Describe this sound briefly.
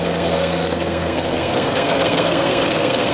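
Pitts S-2A biplane's engine and propeller running loud and steady, heard from the cockpit over a rush of wind.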